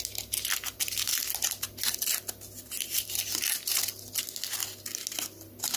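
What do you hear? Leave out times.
Foil wrappers on cherry liqueur chocolates crinkling and tearing as they are peeled off by hand.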